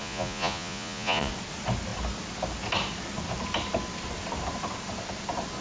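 Small irregular clicks and scrapes of stiff copper wires and a plastic wire nut being twisted together by hand inside a metal breaker panel, the sharpest click a little past two and a half seconds in.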